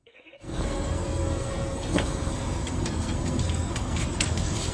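Steady engine-room machinery drone, starting after a half-second gap, with a few sharp clicks as cartridge fuses are pulled from their holders on a 24 V DC fuse panel.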